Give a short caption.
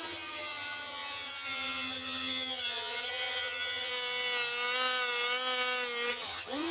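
Makita 18-volt die grinder with a 3-inch metal cut-off wheel starts up and grinds through a hardened padlock shackle: a loud, steady high whine over a harsh cutting hiss, its pitch wavering under load.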